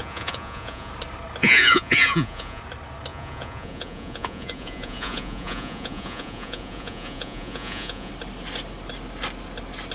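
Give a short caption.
Low, steady hum of a vehicle idling, with faint clicks.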